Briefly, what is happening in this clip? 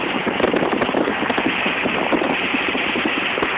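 A vehicle engine running steadily with a low hum.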